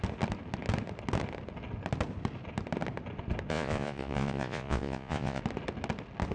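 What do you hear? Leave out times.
Japanese aerial firework shells fired as a rapid-fire star mine barrage: many booming bursts in quick succession, overlapping with a constant crackling and without a break.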